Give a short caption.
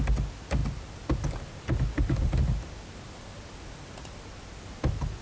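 Computer keyboard typing and mouse clicks picked up with dull thumps, in several short bursts.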